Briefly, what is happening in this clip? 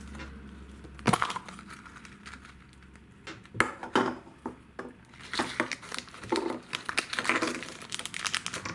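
Plastic shrink-wrap and packet wrappers crinkling and tearing in bursts as a plastic surprise-egg capsule is unwrapped, opened and its wrapped contents handled, with sharp plastic clicks among the crinkling.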